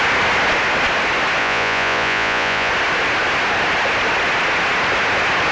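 A large audience applauding: dense, steady clapping.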